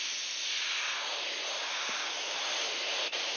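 Double-action airbrush hissing steadily with its air running continuously while paint is fed in soft shading strokes. There is a brief tick a little over two and a half seconds in.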